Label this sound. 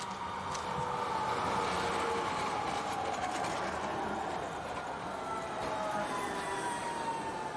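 tram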